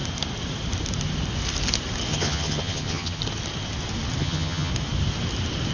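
Dry-grass tinder bundle crackling faintly with scattered small clicks as a chaga coal smolders inside it: the bundle is being nursed from smoke toward flame.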